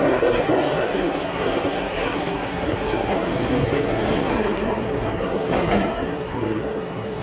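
R46 subway train departing, its wheels and running gear on the rails fading as it pulls away, with one loud sharp clank about five and a half seconds in.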